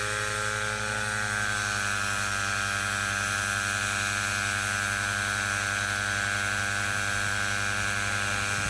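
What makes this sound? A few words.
drone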